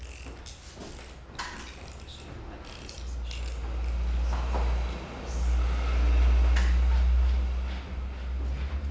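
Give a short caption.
Canvas being stretched over a wooden stretcher frame with canvas pliers: handling of the canvas and frame, with scattered sharp clicks and knocks.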